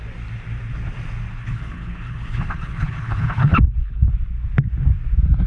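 Motorboat running fast through the waves: a steady low rumble with the hiss of spray and wind. About three and a half seconds in, the hiss suddenly drops away, and a few sharp knocks follow.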